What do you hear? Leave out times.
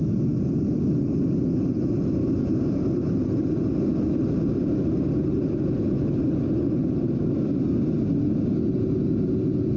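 Onboard audio of a Freewing A-10's 90mm electric ducted fan and the air rushing past the airframe in flight: a loud, steady rush with a low hum that shifts pitch a few times.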